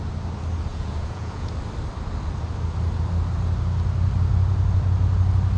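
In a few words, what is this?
vehicle engine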